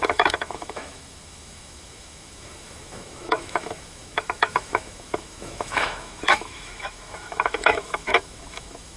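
Scattered clicks and scuffs of people moving about on the gritty stone floor of a small rock-cut chamber, with the loudest click about six seconds in.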